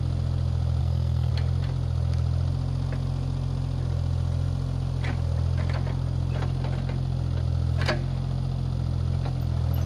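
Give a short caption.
Mini excavator's diesel engine running steadily at one speed, with scattered sharp clicks and knocks over the drone.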